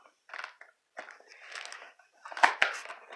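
A hand reaching into and working a long cardboard kit box: scattered rustles and scrapes of cardboard, with a sharper knock about two and a half seconds in.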